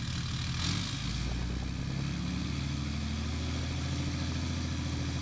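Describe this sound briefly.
6.7-litre Cummins inline-six turbo-diesel in a 2014 Ram pickup, heard at the exhaust tip, running with its valve lash freshly set.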